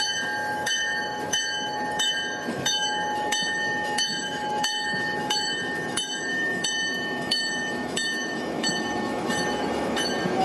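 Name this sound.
train bell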